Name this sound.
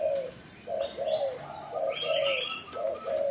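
dove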